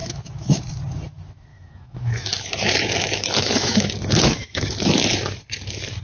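Light knocks near the start as a pot insert is set into a glazed pot. Then a plastic bag of potting soil crinkles as it is handled, and soil pours from it into the pot.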